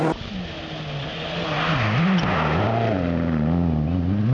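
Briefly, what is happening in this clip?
Ford Focus WRC rally car's engine revving hard as it is driven past, its pitch rising and dropping repeatedly through gear changes and throttle lifts.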